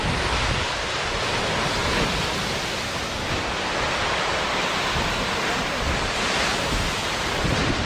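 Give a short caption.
Lake Erie surf breaking in a continuous wash, with gusty wind buffeting the microphone in uneven low rumbles.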